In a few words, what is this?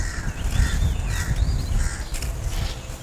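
bird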